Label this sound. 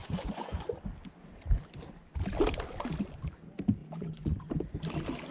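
fish splashing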